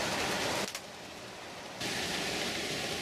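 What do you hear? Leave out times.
Model railway trains running on the layout.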